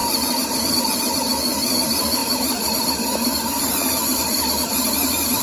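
Mini portable washing machine running its wash cycle: a steady low motor hum as it churns clothes in soapy water.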